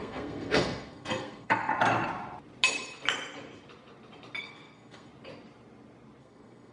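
Dishes and glasses knocking and clinking as a dishwasher is unloaded: a busy clatter of hard knocks for about four seconds, then only a few soft clicks.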